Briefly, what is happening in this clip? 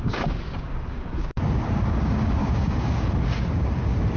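A pickup truck's engine idles, heard from inside the cab as a steady low hum.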